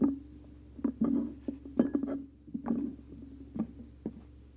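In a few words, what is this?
voice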